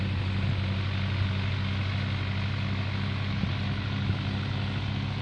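A vehicle engine running steadily: a low, even drone that holds one pitch throughout.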